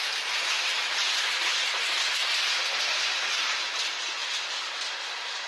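Freight train cars rolling past on steel wheels: a steady rush of rail noise with faint repeated clicks of wheels over rail joints, easing off slightly over the last couple of seconds.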